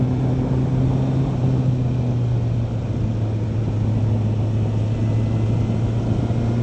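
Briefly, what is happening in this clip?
Onboard motorcycle engine running at a steady cruise over wind and wet-road tyre hiss.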